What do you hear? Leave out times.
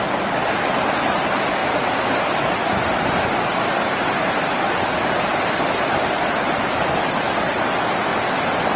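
Steady rushing of flowing water, unbroken and even throughout.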